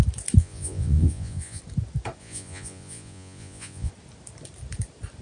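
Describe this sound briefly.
Bonfire of scrap wood crackling faintly, with scattered sharp pops and ticks throughout.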